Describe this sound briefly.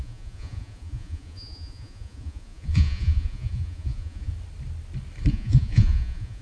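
A basketball bouncing on a hardwood gym floor: irregular dull thumps.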